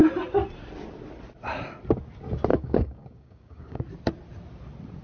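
A few sharp, irregular knocks and clicks, like wood being bumped or handled, with a short rustle about one and a half seconds in.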